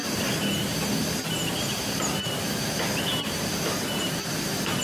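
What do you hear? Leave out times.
Outdoor ambience.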